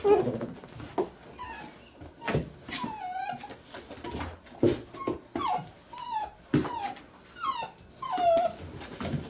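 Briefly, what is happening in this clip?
A litter of eight-week-old puppies playing.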